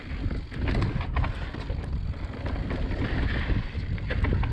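Wind buffeting the microphone and the mountain bike rolling over rock on a descent, with scattered clicks and rattles from the bike.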